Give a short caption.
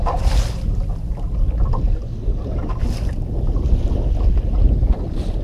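Wind on the microphone and water lapping against a small boat's hull, with a steady low rumble and a few short splashes.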